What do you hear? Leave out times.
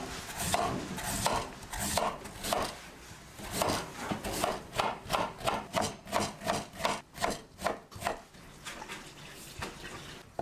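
Preparing vegetable tempura ingredients by hand.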